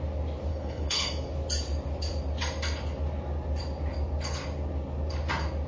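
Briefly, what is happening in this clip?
A metal wrench clicking and clinking on the pipe fitting beneath a shower water heater.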